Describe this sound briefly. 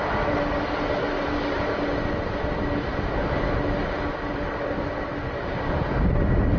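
Jet engines of a Boeing 787 at takeoff thrust during the takeoff roll: a continuous run with a steady whine that sags slightly in pitch.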